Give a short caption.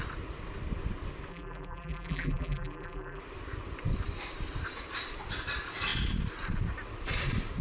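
Outdoor background noise of irregular low rumbles, with a handful of sharp clicks scattered through it.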